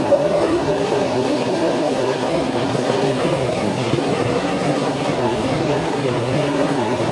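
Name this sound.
train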